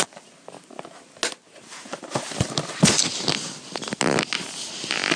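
Handling noise: a few sharp clicks and knocks from a plastic DVD case being handled on a tile floor, with clothing rustling as the camera is moved.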